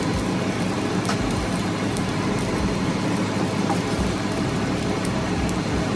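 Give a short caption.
Pots of water at a rolling boil on a stove, a steady bubbling hiss with a few faint clicks.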